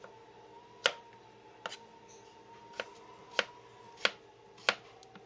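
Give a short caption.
Chef's knife dicing peeled cucumber into small cubes on a plastic cutting board.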